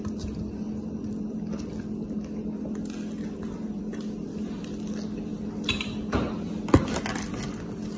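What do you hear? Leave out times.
Close-up chewing and mouth sounds of a person eating grilled pita and meat, over a steady low hum.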